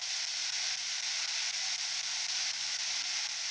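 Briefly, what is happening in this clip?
Steady hiss of a recorder's microphone noise turned up high, with a low hum beneath.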